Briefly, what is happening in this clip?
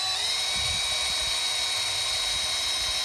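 DeWalt cordless drill with a small bit running steadily, pre-drilling a pilot hole through a metal mounting plate.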